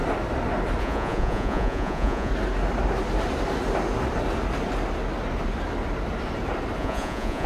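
Budd R32 subway train running past along the station platform: a loud, steady noise of steel wheels on the rails.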